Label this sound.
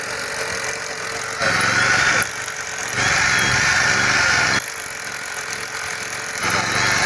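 electric drill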